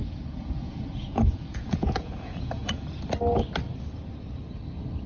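Wind buffeting the microphone as a low steady rumble, with a handful of sharp clicks and taps in the middle, the loudest about three seconds in.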